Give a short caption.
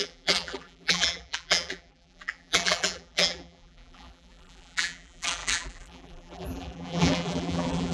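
Dishes, pots and metal cutlery clattering and clinking in a rapid, uneven run of knocks.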